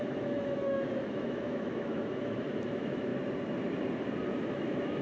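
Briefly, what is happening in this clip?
Inside an R143 New York subway car running at speed: a steady rumble of wheels on rail, with faint whining tones that slide slowly in pitch.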